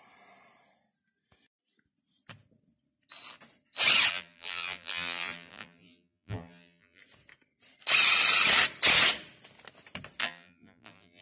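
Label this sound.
power drill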